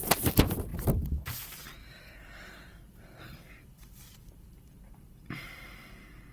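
Handling noise from the recording device being grabbed and moved close to its microphone: a quick run of clicks, knocks and rustling in the first two seconds, then a quiet room with a few faint rustles and a short puff of noise about five and a half seconds in.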